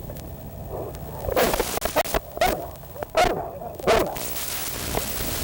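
A rubble-search dog barking about four times, the barks coming roughly a second apart, followed by a steady rushing noise.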